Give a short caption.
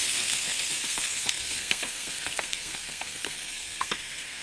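Spring onions and rice frying in an iron kadhai.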